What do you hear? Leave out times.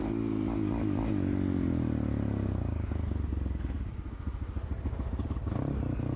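Dirt bike engine running.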